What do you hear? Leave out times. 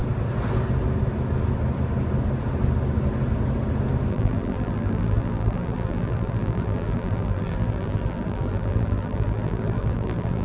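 A 1971 Chevrolet Chevelle Malibu at steady cruising speed, heard from inside the car: a constant low engine drone mixed with tyre and road noise. Several oncoming cars pass with brief whooshes.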